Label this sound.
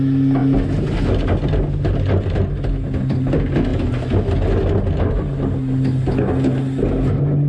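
garbage truck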